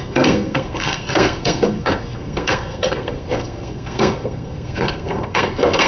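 Sheet-metal control box of a heat pump being handled and seated back into the unit's metal frame: scattered light clicks, knocks and rubbing, with a louder cluster of knocks about five and a half seconds in.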